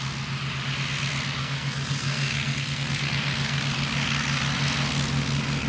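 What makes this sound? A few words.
aircraft engine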